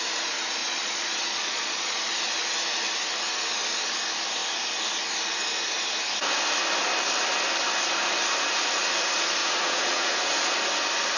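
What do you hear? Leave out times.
A machine running steadily: a continuous loud hiss over a constant hum.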